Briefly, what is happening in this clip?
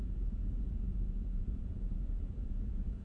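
Steady deep rumble of a Falcon 9 v1.1 rocket's nine Merlin 1D first-stage engines in powered climb, heard from far off on the ground.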